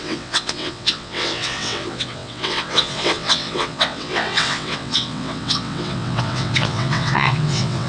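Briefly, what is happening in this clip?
Close-up chewing and mouth sounds of people eating rice and pork by hand, a run of short wet clicks and smacks.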